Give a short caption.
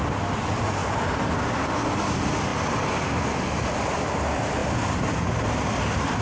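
Steady road traffic noise from a busy expressway, a continuous hum of passing cars with no single vehicle standing out, and wind rumbling on the microphone.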